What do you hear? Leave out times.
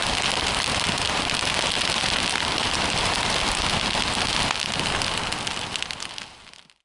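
Wood campfire burning, with frequent sharp crackles and pops over a steady hiss.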